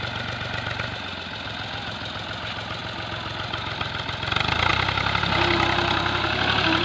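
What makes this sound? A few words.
tractor engine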